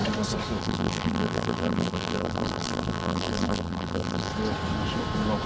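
Indistinct voices of several people talking close by, over a steady outdoor rumble.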